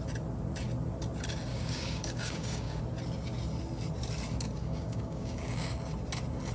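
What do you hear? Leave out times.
Scissors cutting paper, a run of faint, irregular snips as a leaf shape is cut out.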